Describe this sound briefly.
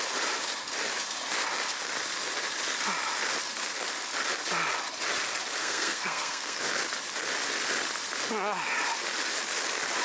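Sled runners hissing and scraping steadily over packed snow during a fast downhill ride.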